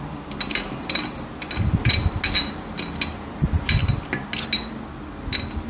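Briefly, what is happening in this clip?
Light, irregular metallic clicks and ticks of a thin scalpel blade prying at a stuck circuit board inside a metal microphone body, with a few soft handling knocks.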